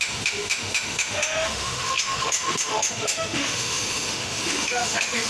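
Metal hand-tool clicks on the end cap of a mini electric winch, sharp and regular at about four a second, pausing briefly a little past the middle and then starting again.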